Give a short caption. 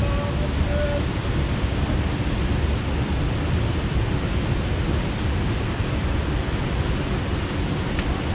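Steady rushing noise.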